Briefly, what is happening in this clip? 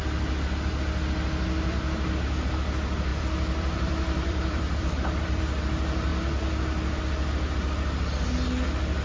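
Hyundai HX140LC 14-tonne crawler excavator's diesel engine running steadily while the boom and bucket are worked.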